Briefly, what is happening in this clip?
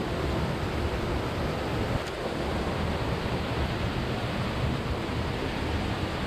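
Steady rush of a waterfall's falling water.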